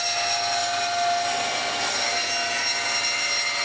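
Table saw running and ripping a rough maple board lengthwise: a steady whine of the spinning blade over the noise of the cut.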